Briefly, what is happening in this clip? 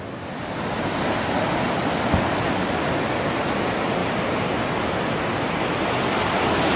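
Ocean surf breaking over a rocky shore.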